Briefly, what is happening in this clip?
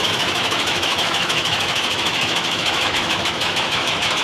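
Soquet roller coaster train being hauled up its chain lift hill: the lift chain and drive run steadily with a high whine and rapid, continuous clicking of the anti-rollback ratchet.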